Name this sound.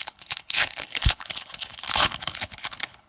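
card pack wrapper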